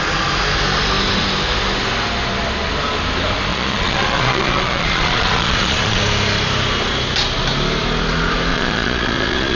Night outside the convenience store, Late night street, Traffic sound, Seafood Restaurant Vendor, Truck unloading
Binaural recordings, Sony PCM D100+ Soundman OKM II
Donggang Township, Pingtung County, Taiwan